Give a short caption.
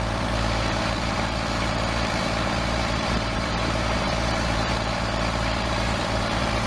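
Caterpillar 3126 7.2 L six-cylinder turbo diesel truck engine idling steadily.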